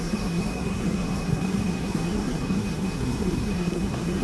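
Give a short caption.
Steady room noise.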